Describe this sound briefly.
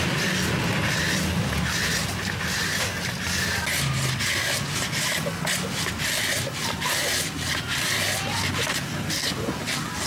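Raw banana pushed by hand across a plastic mandoline slicer's blade, stroke after stroke.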